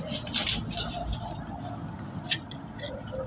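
Steady high-pitched drone of insects, with one sharp click about half a second in.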